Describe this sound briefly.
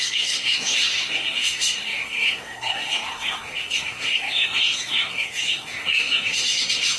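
Small parrots chattering and squawking in a dense, high twitter, in spells broken by short lulls, played from a computer.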